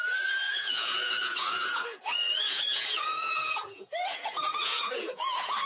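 A high-pitched voice screaming in long, held shrieks that rise and fall in pitch, with short breaks between them.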